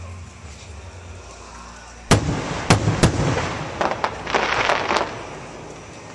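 Aerial firework shells bursting overhead: a sharp bang about two seconds in, two more bangs within the next second, then a quick run of pops and crackle that fades away.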